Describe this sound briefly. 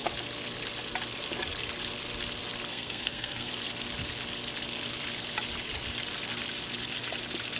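Water from a garden hose gushing out of a Bravo I sterndrive around its stainless four-blade propeller and splashing onto grass, a steady hiss that slowly grows louder.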